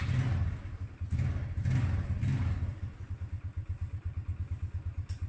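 Yamaha Mio Sporty scooter's single-cylinder four-stroke engine starting, blipped a few times, then idling with an even pulse until it cuts off just before the end.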